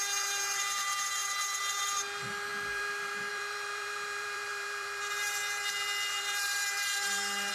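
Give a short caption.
Pen-style rotary engraving tool running at a steady high whine as its fine bit engraves symbols into a dry cherry-wood spoon handle. A gritty grinding hiss comes and goes in about four spells while the bit is cutting.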